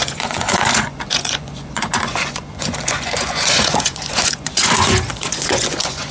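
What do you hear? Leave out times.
Plastic packaging bags crinkling and tearing as hair accessories are unwrapped by hand, in irregular rustling spells with occasional sharp clicks.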